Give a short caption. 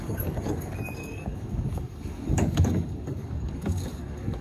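Inside a 71-402 tram.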